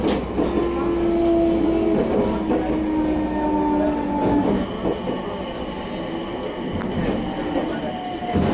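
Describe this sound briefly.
Abukuma Express electric commuter train running, heard from inside the car.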